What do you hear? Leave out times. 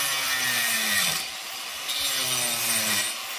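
Makita angle grinder with a carving disc cutting into the dead wood of a Chinese elm trunk.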